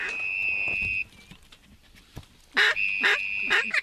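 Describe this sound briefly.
Duck call blown at passing ducks.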